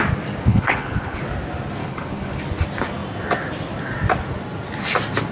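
Small plastic wheels and frame of a child's push-along tricycle rolling over rough concrete: irregular light clicks and rattles, about six over the few seconds, with a faint scraping between them.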